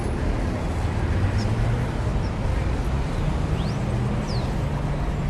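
Steady city traffic noise with a low engine hum, and two brief high squeaks about three and a half and four and a half seconds in.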